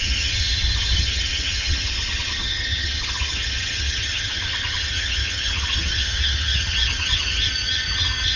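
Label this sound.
insects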